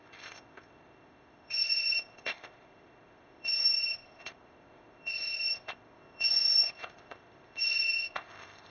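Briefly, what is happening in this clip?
Torque wrench tightening the intake nuts and bolts to 13 foot-pounds: bouts of ratchet clicking.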